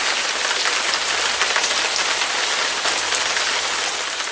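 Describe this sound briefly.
A steady rain-like hiss fades in.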